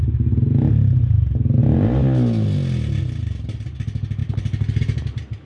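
Yamaha Sniper 155's single-cylinder four-stroke engine running through an aftermarket MVR1 adjustable muffler. It is revved once about one and a half seconds in and falls back, then the sound drops away near the end.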